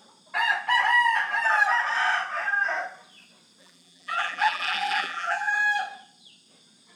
Sound effects > Animals
250727 052111 PH Roosters chicken chicks and dogs in the morning
Roosters, chicken, chicks, crickets and dogs in the morning. Recorded from the window of a house located in the surroundings of Santa Rosa (Baco, Oriental Mindoro, Philippines)during July 2025, with a Zoom H5studio (built-in XY microphones). Fade in/out and high pass filter at 180Hz -48dB/oct applied in Audacity.
ambience, atmosphere, barking, birds, chick, chicken, chickens, chicks, cock-a-doodle-doo, countryside, crickets, dog, dogs, farm, field-recording, insects, morning, outdoor, Philippines, rooster, roosters, Santa-Rosa, soundscape